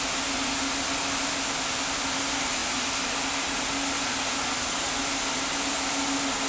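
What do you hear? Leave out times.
Rows of ring spinning frames running in a spinning mill: a loud, steady hiss of many spindles with a constant hum underneath.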